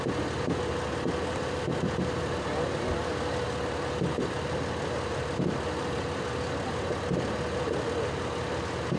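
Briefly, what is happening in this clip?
Fireworks going off at a distance.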